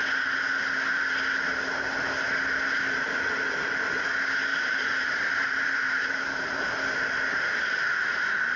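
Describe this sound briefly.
Jet ski engine and jet pump running at a steady cruising speed over the rush of water. The engine note holds level.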